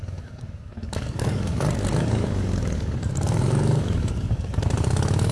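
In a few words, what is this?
motorcycle engine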